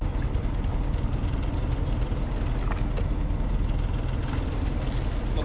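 An engine running steadily, a loud low rumble with no change in pitch.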